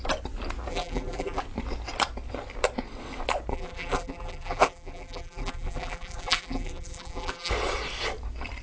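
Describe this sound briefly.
Close-miked eating: noodles slurped up in long pulls, and a large grilled sausage bitten into and chewed, with many sharp bite and chew sounds.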